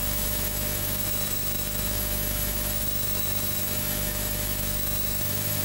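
Steady hiss with a low electrical hum and faint high whine, unchanging throughout; no other sound.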